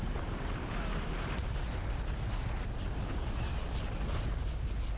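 Vehicle driving along a road: a steady, loud low rumble of the moving vehicle and wind buffeting the camera's microphone.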